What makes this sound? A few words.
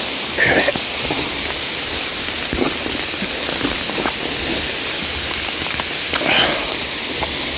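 rain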